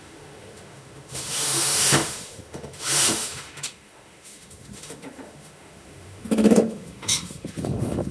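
Power drill driving screws into a wooden wardrobe door in two short runs, about one and two and a half seconds in. A sharp knock follows near the end.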